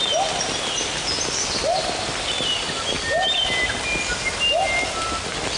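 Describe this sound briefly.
Nature ambience.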